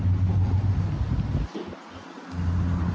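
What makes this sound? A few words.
rumble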